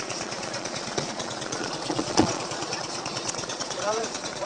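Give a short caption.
An engine running steadily at a distance with a rapid, even pulse.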